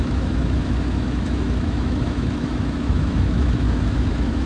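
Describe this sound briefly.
Engines of a car and a truck idling with a steady low hum.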